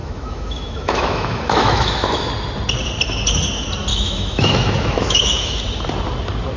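Doubles tennis rally on an indoor hard court: a few sharp racket strikes on the ball, with shoes squeaking on the court in between.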